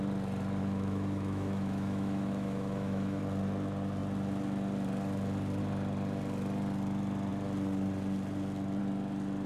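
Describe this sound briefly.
Gas-powered walk-behind lawn mower, just pull-started, running steadily at full throttle while it is pushed through grass.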